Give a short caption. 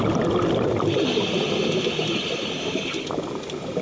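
Scuba diver breathing through a regulator, heard underwater.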